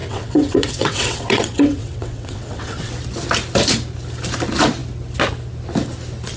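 Clear plastic and cardboard doll packaging being pulled and torn apart by hand, in scattered sharp crinkles and crackles.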